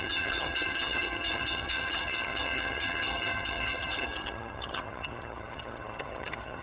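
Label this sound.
train horn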